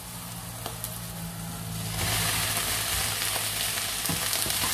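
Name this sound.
frying food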